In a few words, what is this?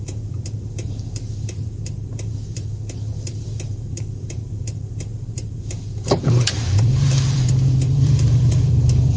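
car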